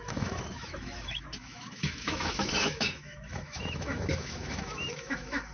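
Dry straw rustling as it is handled and spread by hand, with a sharp knock about three seconds in and a few short, high bird chirps.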